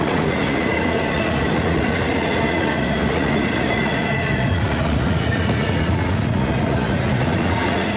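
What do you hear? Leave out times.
Double-stack intermodal freight cars rolling past close by, with a steady clatter of steel wheels over the rail and a high ringing squeal from the wheels.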